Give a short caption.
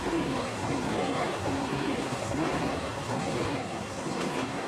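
EF64 electric locomotive hauling a long freight train of container wagons past at close range.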